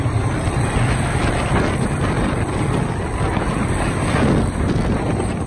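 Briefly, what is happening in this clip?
Steel roller coaster train running at speed along its track, heard from the front seat: a steady low rumble of the wheels on the rails mixed with wind buffeting the microphone.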